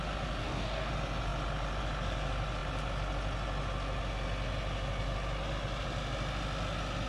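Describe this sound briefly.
Diesel engine of a truck loaded with acacia logs, running steadily without revving as it crawls through mud up a forest track.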